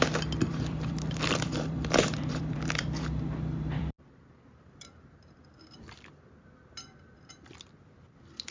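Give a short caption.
Slime being stretched, squeezed and pressed by hand: a run of sticky crackles, clicks and pops as its air pockets burst.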